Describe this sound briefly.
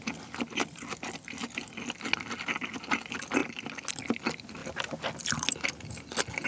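Close-miked chewing of salmon nigiri: a dense, irregular run of soft wet clicks and squelches as the thick, chewy salmon is worked in the mouth.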